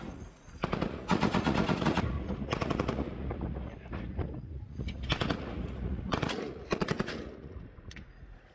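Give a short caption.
Deck-mounted M2 Browning .50-calibre heavy machine gun firing long bursts of rapid shots, broken by short pauses.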